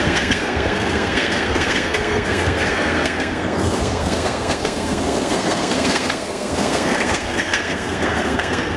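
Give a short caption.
Passenger coach of a diesel-hauled train running at speed, heard from inside: a steady rumble of wheels on rail with repeated clickety-clack as the wheels pass over rail joints.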